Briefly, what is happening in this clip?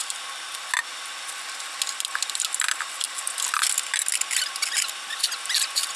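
Metalworking hand tools (hammer, pliers, vise) tapping, clinking and scraping on a toothed steel can-opener blade being shaped on a workbench. The sharp clicks and scrapes come in irregular clusters.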